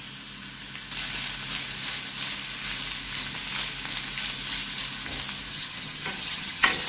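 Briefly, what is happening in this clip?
Diced potatoes and chopped boiled cauliflower sizzling in hot oil in a frying pan while a wooden spatula stirs them.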